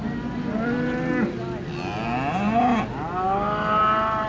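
Angus cattle mooing: three long, drawn-out moos one after another.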